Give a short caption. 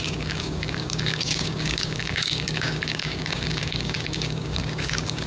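Pembroke Welsh Corgi chewing a beef pizzle stick.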